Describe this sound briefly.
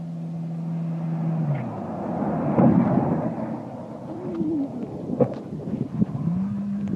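A car engine held at steady high revs as the car slides toward and past on a snowy road.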